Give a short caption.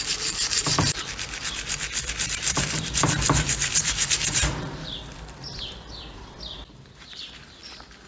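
A wire scrubber rubbing against the vinegar-wet bronze of a small mortar in fast back-and-forth scrubbing strokes, cleaning off the tarnish.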